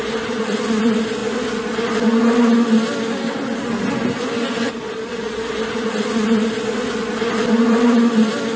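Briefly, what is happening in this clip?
A colony of honeybees buzzing around their exposed combs.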